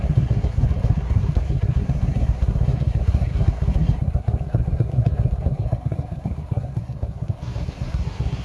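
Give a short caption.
Exhaust of a 2007 Buell XB12S's air-cooled 1203 cc V-twin idling through a JP Racing aftermarket muffler, a steady, low, loping note.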